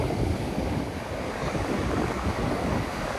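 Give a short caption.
Pacific surf breaking on rocks and washing up a sandy beach.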